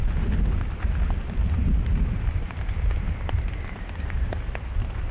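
Scattered light ticks and patters of drops on leaves over a steady low rumble.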